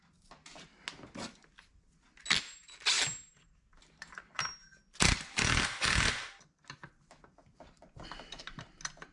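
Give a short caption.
Metal tools and engine parts clinking and knocking in scattered, irregular clicks, some ringing briefly.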